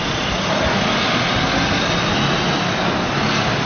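Tow truck's engine running steadily, a low even hum under a constant hiss.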